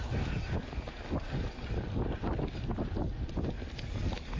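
Wind buffeting the microphone over the rumble of a mountain bike rolling along a bumpy dirt trail covered in dry leaves, with many small knocks and rattles from the bike over the rough ground.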